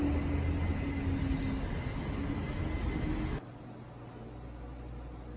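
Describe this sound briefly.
Outdoor traffic noise: a vehicle engine's low drone over a steady rush of noise.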